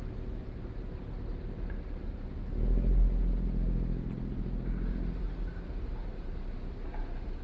和一路131巷, Keelung City - At the pier
At the pier, Fishing, Old people